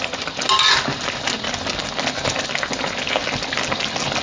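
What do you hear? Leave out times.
Eggplant pieces sizzling as they are stir-fried in ground spice paste in a metal wok.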